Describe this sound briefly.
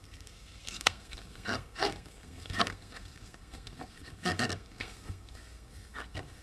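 Cardboard coin holder with a clear plastic film window being folded shut around a coin and pressed flat by gloved hands: irregular crinkles, creases and light taps of card and film.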